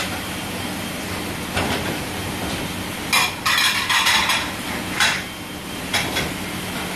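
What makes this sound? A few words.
kitchenware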